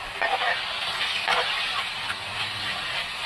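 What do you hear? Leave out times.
Pork pieces and spice paste sizzling in oil in a frying pan while a metal spatula stirs them, clacking and scraping against the pan.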